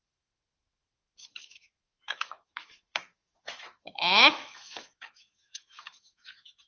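Scattered clicks and taps of papers and small objects being handled on a desk. About halfway through comes a short, louder sound that rises in pitch.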